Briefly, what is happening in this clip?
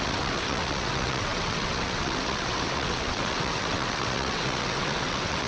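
Shallow rocky stream rushing over stones and a small cascade: a steady, unbroken wash of water.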